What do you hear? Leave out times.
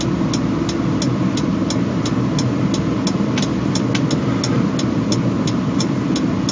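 Car engine idling, heard inside the cabin, with a steady run of even ticks from the indicator relay.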